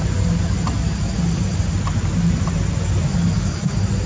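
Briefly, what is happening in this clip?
Insects keeping up one steady, high-pitched drone over a low background rumble.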